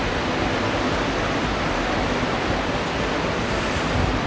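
Steady rushing noise of strong wind and a rough, whitecapped sea, with the wind buffeting the microphone.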